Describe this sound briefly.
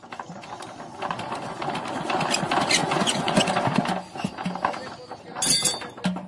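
Single-cylinder diesel engine being hand-cranked to start.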